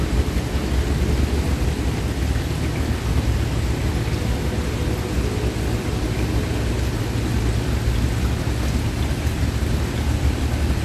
Sound effects > Vehicles
TRNHorn-Samsung Galaxy Smartphone Distant, In Rain Nicholas Judy TDC
A distant train horn in rain.
horn, Phone-recording, train